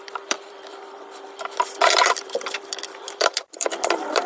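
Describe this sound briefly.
Metal parts of an injection rifle being handled and fitted to its wooden stock: irregular clicks, clinks and light knocks.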